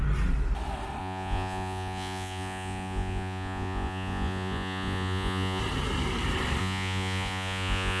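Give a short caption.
A car driving on a road: a steady low engine and road rumble. The sound shifts abruptly a few times.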